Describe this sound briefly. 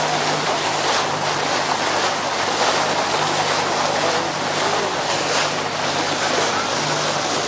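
Passenger motor launch under way: a steady engine hum under the rush of water along the hull, with wind buffeting the microphone.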